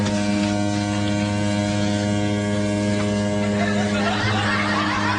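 Steady electrical mains hum with a stack of even overtones. About four seconds in, faint laughter starts over it.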